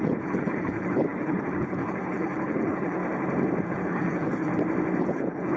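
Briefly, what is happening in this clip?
Steady wind blowing across the microphone, with a vehicle engine running underneath.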